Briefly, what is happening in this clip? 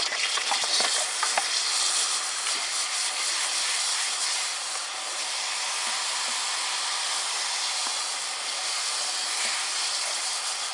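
Brush whisking water, foaming agent and crushed ore in a plastic bucket: a continuous fizzing hiss with fine crackling of froth bubbles and small scrapes of the brush. This is the frothing stage of froth flotation, where air whipped into the slurry floats the gold-bearing sulphide grains.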